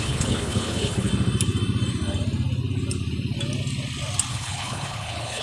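An engine running with a fast, even pulse, fading gradually. A few light metal clinks come from spanners on a tappet adjuster.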